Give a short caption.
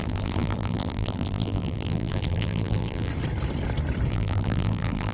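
Sea water splashing and lapping with many small splashes over a steady low rumble. The surface is churning with a shoal of Japanese anchovy.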